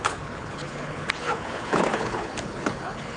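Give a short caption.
Clunks and clicks of an ambulance's rear door being opened and people moving about in the vehicle, scattered knocks over a steady low hum.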